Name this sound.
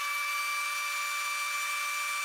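planer-thicknesser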